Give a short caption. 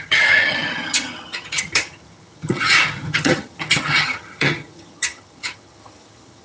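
Hands handling a brass 7.62x25mm Tokarev cartridge at a single-stage reloading press, setting it into the shell holder under the crimping die: rustling handling noise and a series of sharp metallic clicks.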